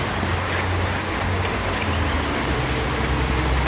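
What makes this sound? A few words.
vehicle engine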